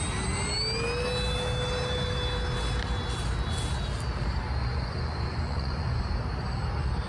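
Whine of a battery-powered RC Corsair model plane's electric motor and propeller in flight. The whine rises in pitch about half a second in, then holds and fades, over a steady low rumble.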